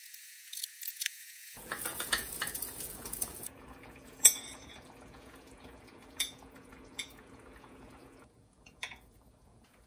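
Kitchen utensils clicking and tapping on a ceramic plate: a handful of sharp knocks from a knife and chopsticks, the loudest about four and a half seconds in.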